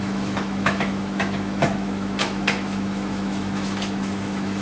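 Short sharp clicks and taps of playing cards and hands on a tabletop, about half a dozen in the first three seconds and one more near the end, over a steady low electrical hum.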